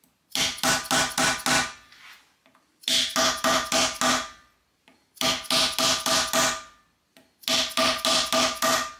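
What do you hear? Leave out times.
Dead blow hammer striking a laminated plywood block on a linear rail, seating bolt-hole caps flush with the rail surface.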